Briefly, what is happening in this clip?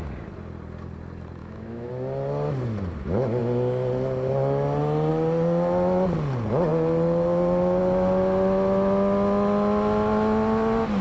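2019 Kawasaki ZX-6R's inline-four engine under way.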